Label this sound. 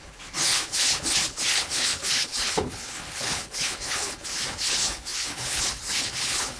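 scrub brush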